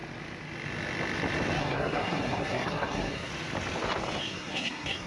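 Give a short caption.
Many motorcycle engines running in a moving pack, with wind buffeting the microphone and voices now and then.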